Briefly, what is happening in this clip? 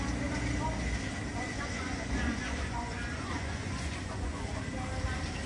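Steady rumble of street traffic, with people talking over it.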